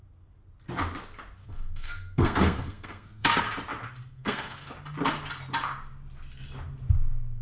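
Rummaging through parts by hand: a run of irregular clattering and rustling knocks, the loudest a sharp clink nearly three and a half seconds in, with a low thump shortly before the end.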